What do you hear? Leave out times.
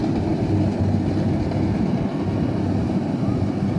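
Yanmar combine harvester's diesel engine and threshing machinery running steadily while it harvests rice, a constant low drone.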